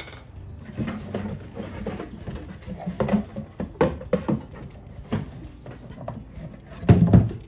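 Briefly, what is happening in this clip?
Cardboard box rustling and a hollow plastic tank knocking against it while being unpacked: irregular rustles and clunks.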